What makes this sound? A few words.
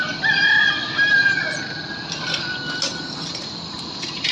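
rooster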